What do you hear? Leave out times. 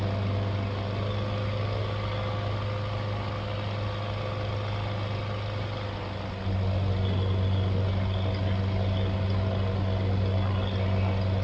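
Flight Design CTSW's Rotax 912 four-cylinder engine and propeller running at taxi power, a steady drone.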